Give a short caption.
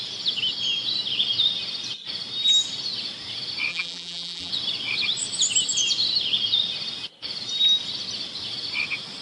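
Night chorus of small frogs: many rapid chirping calls overlapping in a steady high-pitched din.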